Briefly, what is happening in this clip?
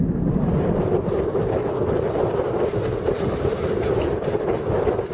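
Strong wind buffeting the microphone over rushing, breaking sea water and spray.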